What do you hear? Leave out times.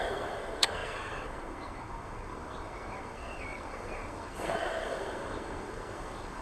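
A person sniffing beer in a glass held to the nose.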